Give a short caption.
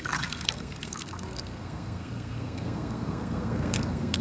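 Shallow lake water sloshing and splashing against a pebbly shore as a hand stirs it and lifts out stones, with irregular splashes over a low rumble of wind on the microphone.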